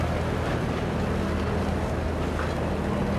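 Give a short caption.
Pickup truck engine in a truck pull, running steadily under load.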